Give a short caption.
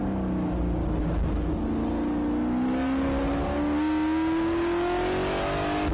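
Spec Corvette's V8 racing engine heard from inside the car at full throttle. Its pitch climbs through each gear and drops sharply at the upshifts, several times over, with a few short dips and blips under braking for corners.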